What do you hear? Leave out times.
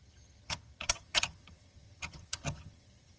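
Small metal hardware clicking and tapping as a terminal nut, washer and eyelet connector are fitted by hand onto an ignition coil's terminal: irregular sharp clicks in a few short clusters.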